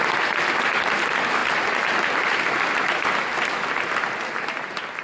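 Audience applauding: dense, many-handed clapping that fades away over the last couple of seconds.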